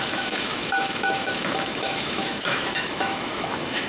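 Butter and hot pepper jelly glaze sizzling in a hot pan, with metal tongs clinking against the pan a few times about a second in as chicken wings are lifted out.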